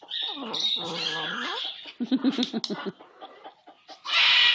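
Green-winged macaw vocalizing: low, wavering voice-like calls and a quick pulsing chatter, then one loud, harsh squawk near the end.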